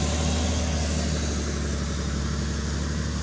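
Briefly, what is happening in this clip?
Heavy truck's diesel engine idling with a steady low drone.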